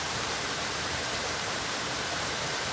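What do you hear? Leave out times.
Steady rush of flowing water, an even hiss that never changes.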